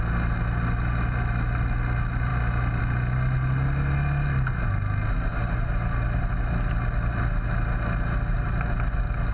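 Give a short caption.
Suzuki King Quad 400FS ATV's single-cylinder engine running steadily while riding along a gravel trail.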